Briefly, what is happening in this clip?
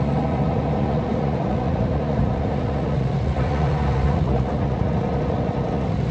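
Mercedes-Benz O 405 G articulated bus and its six-cylinder diesel engine running steadily, with a faint whine that slowly rises in pitch.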